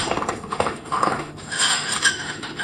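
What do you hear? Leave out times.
A dog nosing through a metal muffin-tin food puzzle on a tile floor, the tin clinking and rattling in irregular bouts as he pushes aside the toys covering the cups to get at the food.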